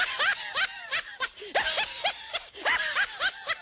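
A person laughing hard in quick, high-pitched "ha" bursts, in three runs with brief breaks between them.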